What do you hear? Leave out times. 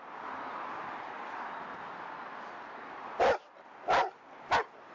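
German Shepherd dogs barking.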